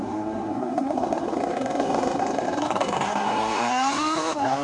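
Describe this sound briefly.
Dirt bike engine revving up and down as it is ridden.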